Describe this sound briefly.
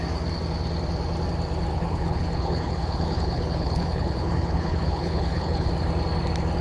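A large boat engine running steadily: a low drone with a thin high whine over it, growing a little louder over the stretch.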